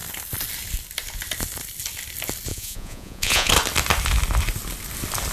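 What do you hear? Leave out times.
Dry, glitter-coated soap crunching and crumbling as it is crushed between the hands.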